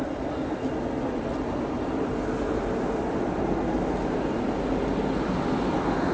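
Electric locomotive standing at the platform with its blowers and machinery running, a steady hum that grows slightly louder, with the murmur of a crowd close by.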